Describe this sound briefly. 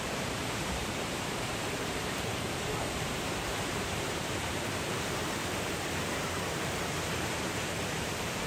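Steady, loud rushing noise with no rhythm or pitch, starting abruptly as the shot begins.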